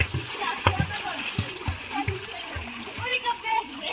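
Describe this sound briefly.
Water splashing as swimmers paddle with their arms and kick while floating in rubber inner tubes in a swimming pool, with voices mixed in.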